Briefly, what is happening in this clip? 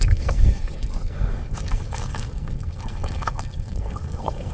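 An arm squelching and sloshing in wet mud and shallow muddy water while groping in a hole, with small wet splashes and drips.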